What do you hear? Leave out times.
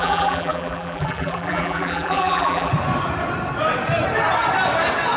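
Volleyball play in an indoor gym: the ball is struck and hits the court in sharp irregular impacts.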